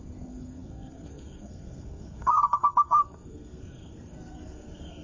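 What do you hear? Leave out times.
Zebra dove (perkutut) singing.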